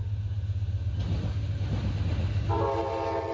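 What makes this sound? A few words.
train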